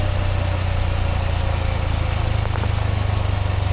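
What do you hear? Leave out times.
Honda CB200X single-cylinder motorcycle engine's exhaust note while riding, a low note that swells and eases several times as the throttle is opened and closed.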